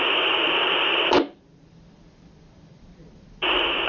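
FM two-way radio receiver audio: a steady hiss of an open carrier after the transmitting handheld's voice stops, cut off about a second in by a short, loud squelch-tail burst as the carrier drops. Then near silence with the squelch closed, until the hiss opens again near the end as the next transmission keys up.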